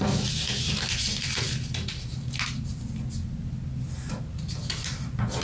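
Sheet of origami paper rustling and crackling as fingers fold and crease it by hand, a run of short, faint crinkles.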